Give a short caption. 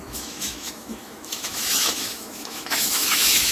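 Hands handling a plastic printer developer unit on newspaper: a few light clicks and knocks.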